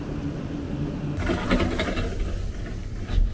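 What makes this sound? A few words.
bedding rustle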